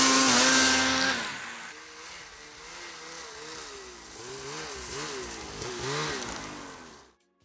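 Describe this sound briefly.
Ski-Doo Summit SP 850 E-TEC snowmobile's two-stroke twin revving hard as the sled pulls away.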